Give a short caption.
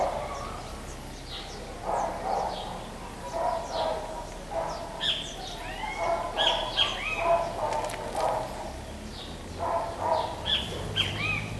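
Birds calling.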